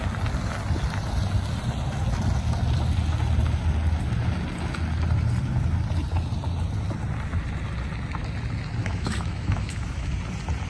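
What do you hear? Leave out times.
A slow line of cars rolling past on a gravel lane, under a steady low wind rumble on the microphone.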